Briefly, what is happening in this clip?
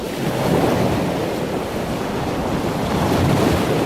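Wind buffeting the phone's microphone over surf breaking on a beach.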